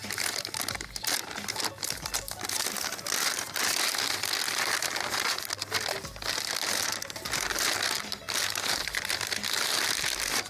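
Foil and plastic packaging of a flameless ration heater crinkling in irregular bursts as it is opened and the heater bag is unfolded.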